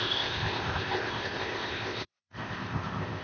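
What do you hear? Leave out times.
Gongura leaves and green chillies boiling in water in an aluminium pot, heard as a faint, steady bubbling hiss.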